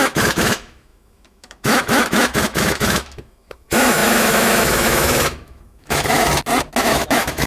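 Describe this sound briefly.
Pneumatic impact wrench hammering on the case bolts of an Aisin AW55-51SN automatic transmission.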